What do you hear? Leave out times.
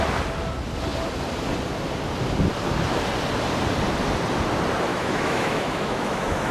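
Small surf washing up and hissing on a sandy beach, with wind buffeting the microphone.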